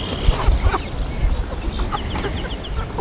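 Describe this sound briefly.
A small flock of backyard chickens clucking and calling as they forage in grass for scattered black soldier fly larvae.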